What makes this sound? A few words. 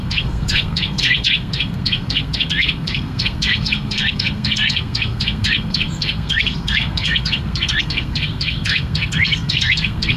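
bird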